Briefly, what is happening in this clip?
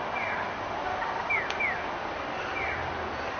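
Pedestrian crossing audible signal chirping.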